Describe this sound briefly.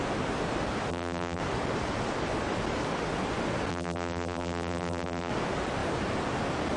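A steady, even hiss of background noise, with no other sound standing out.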